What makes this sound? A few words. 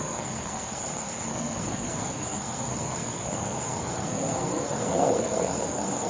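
insects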